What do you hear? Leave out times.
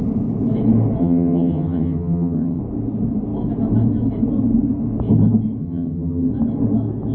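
JR West electric commuter train heard from the front cab, running through a tunnel and gathering speed, the motors and wheels on the rails growing steadily louder.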